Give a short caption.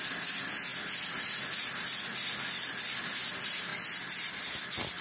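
Homemade steam engine converted from an old well water pump, running steadily: a rapid, even rhythm of hissing exhaust puffs, one with each stroke.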